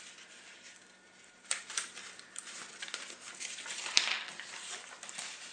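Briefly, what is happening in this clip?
Yellow paper strips rustling and crinkling as they are handled and bent into a loop, with a few sharp clicks of small items set down on the table.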